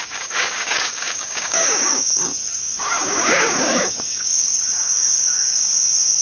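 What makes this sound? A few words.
insects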